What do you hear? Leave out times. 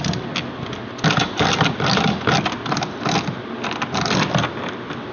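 Screws being backed out of a factory car door speaker with a hand screwdriver.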